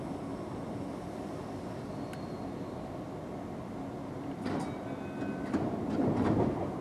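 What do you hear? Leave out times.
JR 205-500 series electric commuter train standing at the platform with a steady hum.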